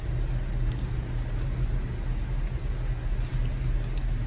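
A steady low rumble, with a few faint light clicks from photocards being handled.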